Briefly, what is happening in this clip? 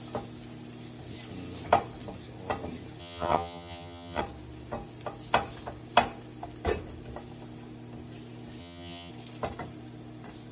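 A cooking utensil clacking and scraping against a pan in irregular strokes, over a steady sizzle, as boneless chicken feet stir-fry in a little oil.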